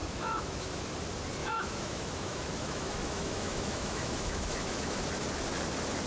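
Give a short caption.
Steady rush of the flowing river.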